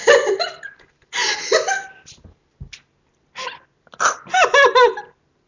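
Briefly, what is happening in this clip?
A girl's excited squealing and laughter in repeated short bursts.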